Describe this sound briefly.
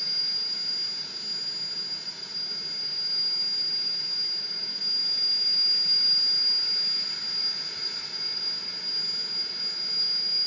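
Aérospatiale Alouette III helicopter running on the ground, its turbine making a loud, steady high-pitched whine over a rushing noise.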